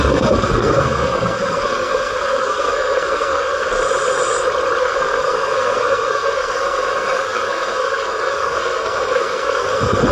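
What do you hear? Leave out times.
Underwater sound inside a large aquarium tank.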